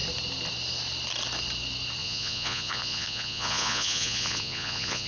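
Camera being handled and repositioned: several sharp clicks and knocks and a short rustle of movement about four seconds in. Behind it, evening insects chirr steadily at a high pitch.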